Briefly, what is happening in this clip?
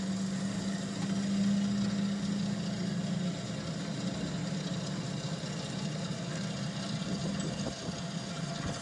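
Steady low mechanical drone of a rotating turntable ride running as its cars spin.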